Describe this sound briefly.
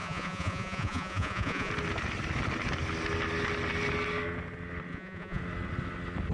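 Motorboat engine running steadily at speed over rushing wind and water, its pitch shifting a few times.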